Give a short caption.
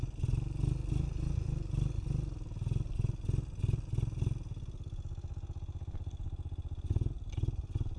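A small off-road vehicle's engine running as it drives over rough ground, with repeated knocks and rattles from the bumps.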